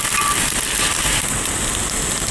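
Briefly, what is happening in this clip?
Food frying, a continuous sizzle with scattered crackles.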